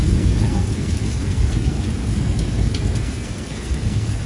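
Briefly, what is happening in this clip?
Heavy rain pouring steadily.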